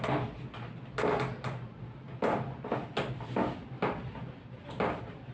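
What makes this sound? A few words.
whiteboard duster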